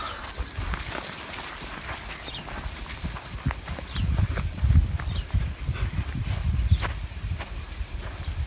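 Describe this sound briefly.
Outdoor ambience.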